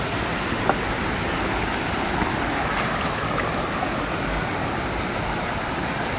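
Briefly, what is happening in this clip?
Steady rushing wind and road noise on the microphone while riding, with a few faint clicks.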